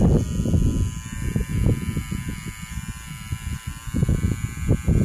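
Nova cordless rechargeable hair trimmer switched on and running, a steady high buzz from its motor and blades. Irregular low thumps and rumble sound beneath it.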